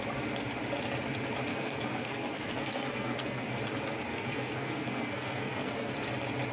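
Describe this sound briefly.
A spoon stirring saluyot leaves in a speckled enamelware pot of broth, with a few light clinks of the spoon against the pot, scattered through, over a steady hum.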